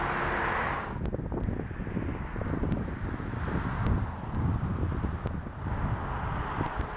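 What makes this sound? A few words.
road traffic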